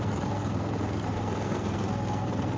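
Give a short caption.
An engine running steadily at an unchanging speed, with a constant hiss over its low hum.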